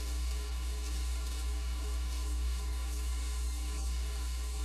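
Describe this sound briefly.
Loud, steady electrical mains hum: a low, constant buzz with a stack of steady overtones above it that stays unchanged throughout.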